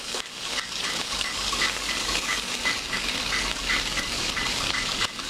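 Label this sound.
frying pan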